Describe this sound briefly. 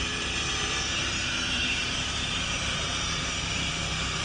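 Steady mechanical noise, an even hiss over a low hum, with no rise or fall in pitch.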